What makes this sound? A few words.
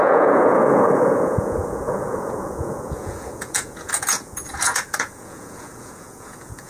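rifle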